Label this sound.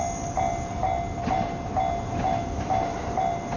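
train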